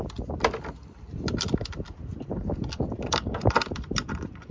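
Cordless drill-driver at the mounting screws of a stainless boat mount, snugging them up: irregular clicks and knocks of the bit and tool against the screw heads and metal flange.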